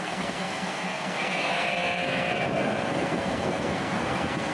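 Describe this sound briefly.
Diesel-electric locomotive no. 4016 running steadily as it hauls a train of passenger coaches along the track, a continuous engine drone with rolling rail noise.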